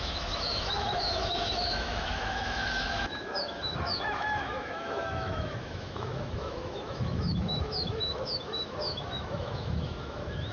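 A rooster crowing, with small birds giving short high chirps again and again; about three seconds in, the background hiss drops away.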